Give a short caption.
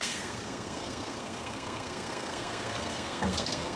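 Tipper truck's engine running with its tray raised after dumping mulch.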